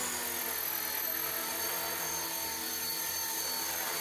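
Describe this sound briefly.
Electric 450-size RC helicopter hovering: steady whine of its electric motor and gears over the whoosh of the main rotor.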